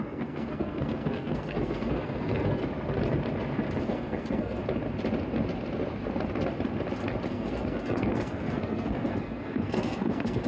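Many distant fireworks and firecrackers going off across a city at once, blending into a continuous rumble with scattered sharp pops and cracks.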